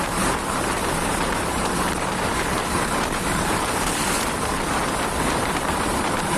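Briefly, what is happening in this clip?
Steady rush of wind on the microphone and road noise from travelling at speed close behind a moving coach bus, the bus's engine running.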